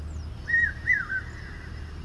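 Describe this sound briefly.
Common hawk-cuckoo (brainfever bird) calling.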